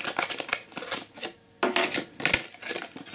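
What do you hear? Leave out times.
Clear plastic blister pack being cut and pried open with a folding knife: an irregular run of crackles and sharp clicks from the stiff plastic.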